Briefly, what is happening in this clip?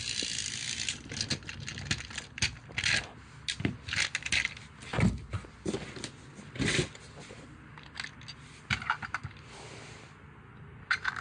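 Hard plastic parts of a battery-powered toy streetcar clicking and clattering as it is handled, with its shell and battery cover snapped on and off: many separate sharp clicks and knocks, with a few short stretches of hiss between them.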